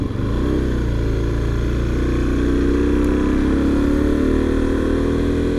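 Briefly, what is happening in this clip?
2019 Suzuki DR-Z400's single-cylinder four-stroke engine running while under way.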